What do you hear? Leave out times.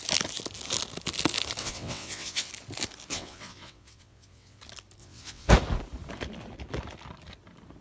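Plastic DVD packaging being torn and crinkled by hand, with scattered small clicks and a few sharper knocks.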